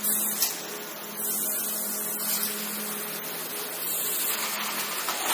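Steady brick-plant machinery running with a low hum, broken by a few short hisses.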